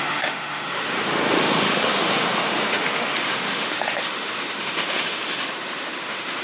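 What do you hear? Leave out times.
Dry leaf litter crackling and rustling under macaques moving about.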